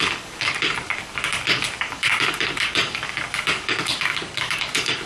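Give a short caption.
Continuous fast typing on a compact mechanical keyboard: a steady stream of key clicks.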